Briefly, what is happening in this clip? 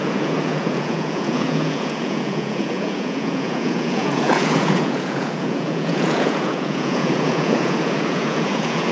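Small surf waves washing up a sandy beach in repeated swells.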